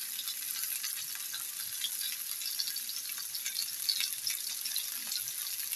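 Chicken pieces sizzling steadily in an oiled cast-iron grill pan, with faint scattered crackles.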